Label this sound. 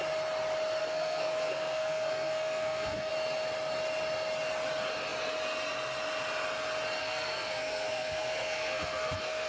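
carpet cleaner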